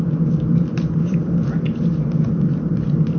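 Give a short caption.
A steady low hum runs throughout, with scattered small clicks and ticks of a precision screwdriver and small drone parts being handled while a motor is unscrewed from a GEPRC CineLog 35 frame.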